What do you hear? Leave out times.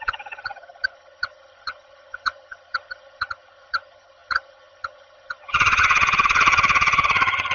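Recorded calls of a common emerald dove played as a trapping lure.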